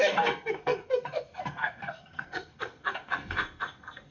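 A woman and a man laughing hard together, in quick bursts that thin out and trail off near the end.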